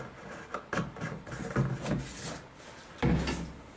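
Small parts and tools being handled on a workbench: scattered light clicks and rubbing, with one sharp knock about three seconds in.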